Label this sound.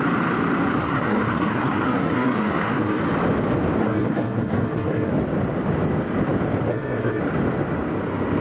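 truck engine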